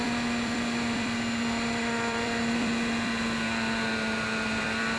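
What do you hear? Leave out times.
Brushless electric motor and 10x5 propeller of an RC trainer plane in flight, heard from an onboard camera.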